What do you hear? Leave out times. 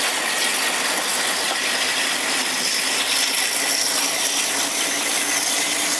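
A Class 52 'Western' diesel-hydraulic locomotive hauling a passenger train, heard from an open coach window with steady wheel noise and air rush.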